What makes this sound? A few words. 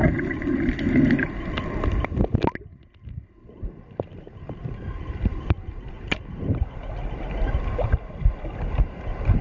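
water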